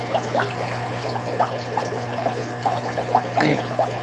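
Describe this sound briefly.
Aquarium filter running: water trickling and bubbling in many small irregular splashes over a steady low pump hum.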